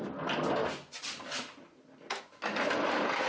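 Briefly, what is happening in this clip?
A large wooden workbench drawer being scraped and shuffled across the floor in two rough stretches.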